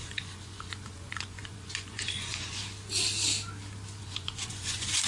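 Plastic pizza-cutter wheel rolling through baked pizza crust: faint, scattered crunches and clicks, with a couple of soft scraping stretches, over a low steady hum.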